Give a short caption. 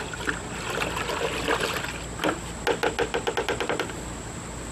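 Muscadine juice, sugar and yeast sloshing and splashing as they are stirred together in a plastic five-gallon bucket.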